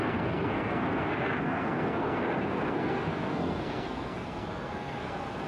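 Jet engines of a landing Boeing 757-200 airliner: a loud, steady rush of engine noise that drops off about three and a half seconds in.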